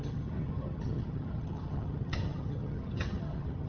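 Chopsticks mixing sauce-coated bibim-guksu noodles in a metal bowl: three short wet squishes and clicks in the second half, over a steady low room hum.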